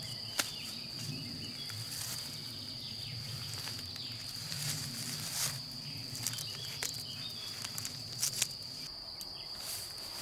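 Crickets chirping in one steady high-pitched drone, with scattered clicks and rustles of hammock tree straps being handled and footsteps in grass. A faint low hum stops about nine seconds in.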